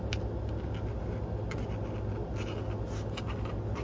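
Marker writing on glue-covered paper towel collaged into a journal page: short, scratchy pen strokes. A steady low hum runs underneath.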